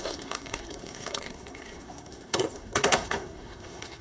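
Lentil stew with tomato and chile simmering and crackling in a frying pan, with a few louder knocks of a wooden spoon against the pan about two and a half and three seconds in.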